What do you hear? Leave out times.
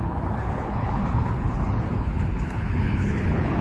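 Steady road traffic rumble.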